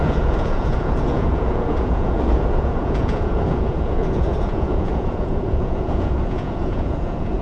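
Electric commuter train running over a steel truss bridge, heard from inside the carriage: a loud, steady rumble of wheels and bridge deck, with a few sharp clicks from the track.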